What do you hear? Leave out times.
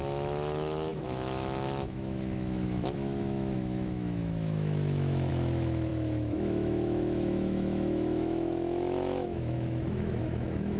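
Ducati Hypermotard 821 SP's L-twin engine through a full Termignoni exhaust with dB eater, heard from on the bike. The engine note climbs under throttle and falls away again, over and over, as the bike accelerates and backs off between bends.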